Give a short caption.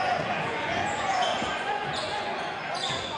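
Basketball being dribbled on a hardwood gym floor during live play, with a crowd talking and calling out in a large, echoing gymnasium.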